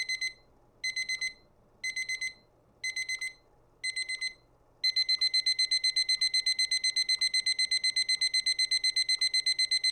Sound effects > Objects / House appliances
ALRMClok-Blue Snowball Microphone, CU Travel Alarm Clock, Beeping In Various Intensities, Speeds Nicholas Judy TDC
A travel alarm clock beeping in various intensities and speeds.
alarm, beeping, Blue-brand, Blue-Snowball, clock, intensities, speeds, travel, various